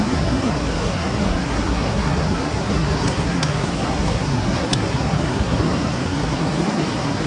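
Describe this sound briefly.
Steady rush of a mountain trout creek's flowing water.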